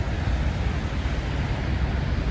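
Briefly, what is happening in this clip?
Steady city street noise in falling snow: a low traffic rumble and an even hiss.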